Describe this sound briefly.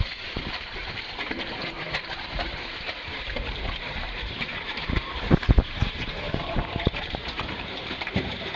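Water splashing and rushing around a caver crawling through a flooded, low cave passage.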